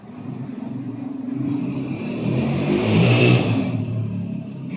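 A motor vehicle passing by, growing louder to a peak a little past the middle and then fading away.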